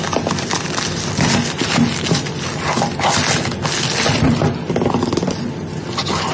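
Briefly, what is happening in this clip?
A plastic courier mailer and its black plastic inner wrap being torn open and crinkled by hand, with dense rustling and sharp crackles.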